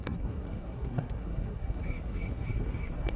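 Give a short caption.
Vehicle running fast on a rough dirt road, heard from inside the cabin: a steady low rumble with occasional knocks and rattles.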